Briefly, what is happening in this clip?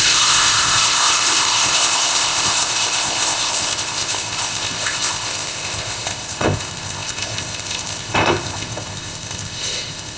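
Scattered clinks and taps of a utensil in a bowl or pan.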